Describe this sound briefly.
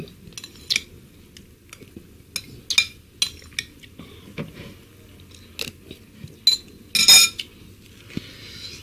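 Metal spoon clinking and scraping against a bowl as the last of the seblak broth is scooped up, with a couple of louder eating sounds in between.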